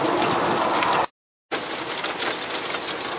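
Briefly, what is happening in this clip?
Wind-driven typhoon rain, heard as a steady rush with scattered raindrop ticks.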